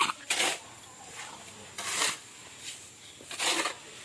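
Metal shovel scraping through a heap of wet cement mix on a concrete slab, a few separate rasping scrapes about a second apart.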